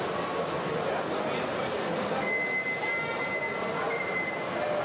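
Model diesel locomotive hauling flat wagons along the layout track, with a thin high-pitched squeal that comes and goes in the second half, over the steady murmur of an exhibition-hall crowd.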